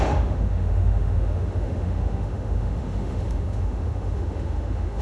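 Mack Metroliner truck's diesel engine idling, heard from inside the cab: a steady low rumble. A short burst of hiss comes right at the start.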